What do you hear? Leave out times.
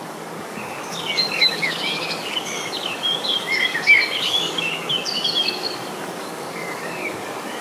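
Several songbirds singing in short chirps and trills over the steady rush of a shallow stream running over stones.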